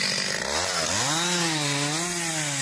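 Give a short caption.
Stihl MS 361 two-stroke chainsaw revved in short bursts, dropping back between them.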